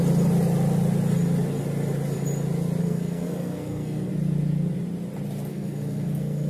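A steady low engine hum that starts abruptly and eases slightly in level about one and a half seconds in.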